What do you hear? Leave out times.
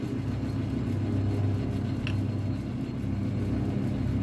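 A lathe built around 1929–1930, running steadily with a low hum while a tool takes a hand-fed facing cut across a steel workpiece, cleaning off the mill scale.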